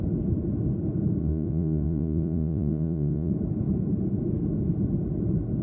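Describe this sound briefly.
Steady, loud, low-pitched cabin noise of a Boeing 737-800 climbing after takeoff: its CFM56-7B jet engines at climb thrust and the airflow over the fuselage, heard inside the cabin.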